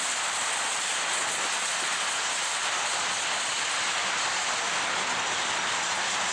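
Railroad tank cars of a long freight train rolling past: steady noise of steel wheels running on the rails.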